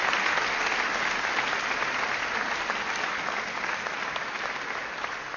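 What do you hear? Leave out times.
Audience applause in a concert hall.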